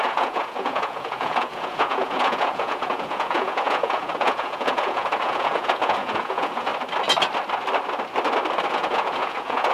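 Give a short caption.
Heavy rain falling on the metal roof of a VW Beetle, heard from inside the car: a steady, dense patter of drops.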